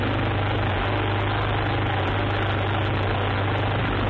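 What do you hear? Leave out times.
1987 BMW R80RT's air-cooled flat-twin engine running at road speed, heard close up.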